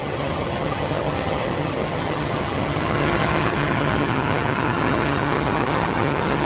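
Steady low drone and rush of a C-130 Hercules's four turboprop engines passing overhead, fading in at the start. The highest hiss drops away about halfway through.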